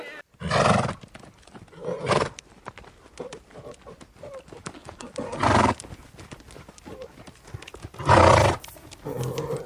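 A horse making several short, breathy sounds a second or more apart, with faint clicks between them.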